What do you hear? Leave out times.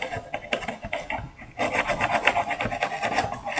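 A circuit board being scrubbed clean with PCB cleaner: irregular scratchy rubbing strokes.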